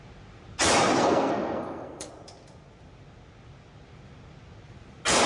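Two 9mm shots from a Glock 48 pistol, about four and a half seconds apart, each a sharp crack followed by a long echoing decay off the walls of an indoor range. A few light metallic clinks come after the first shot.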